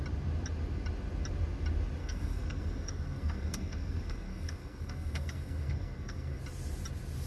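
Range Rover Velar's turn-signal indicator ticking steadily, a little over two clicks a second, over the low hum of the car's 2-litre engine and road noise inside the cabin.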